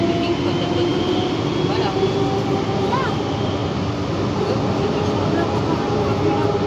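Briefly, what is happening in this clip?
Siemens/Matra VAL 208 PG rubber-tyred automatic metro pulling away.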